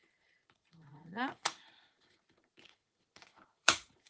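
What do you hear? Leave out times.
Small hard clicks and ticks as plastic rhinestone storage boxes are handled.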